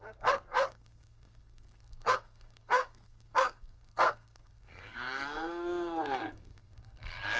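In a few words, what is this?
cow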